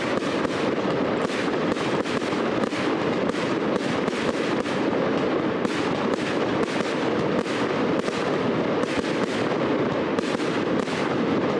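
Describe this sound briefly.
Aerial fireworks display: a few separate shots.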